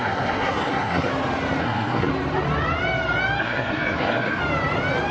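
Riders on a Fire Ball loop ride screaming, several voices gliding up and down in long arcs, over the steady rushing noise of the ride running.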